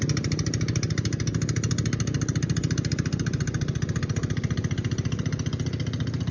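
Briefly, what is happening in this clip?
A small vehicle engine running steadily.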